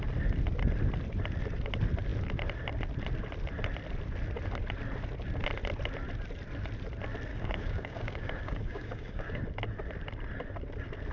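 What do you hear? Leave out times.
Wind buffeting the camera's microphone as a steady low rumble, with frequent knocks and rustles from the handheld camera being moved.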